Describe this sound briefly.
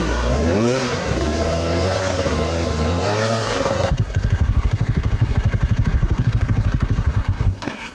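KTM 450 EXC single-cylinder four-stroke engine revved up and down over and over while the stuck bike is worked up a steep dirt bank.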